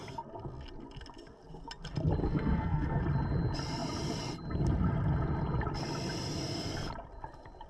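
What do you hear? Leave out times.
Scuba diver breathing through an Atomic regulator underwater.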